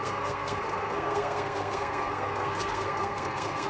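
DQ180 electric vegetable cutter running with its dicing blade fitted, chopping chilli fed down the feed tube. It makes a steady motor whine with faint irregular clicking.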